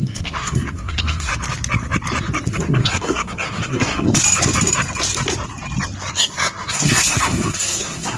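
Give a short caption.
American bully puppies panting, in uneven breathy bursts.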